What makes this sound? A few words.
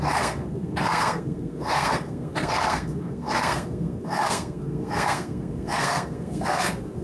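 dog brush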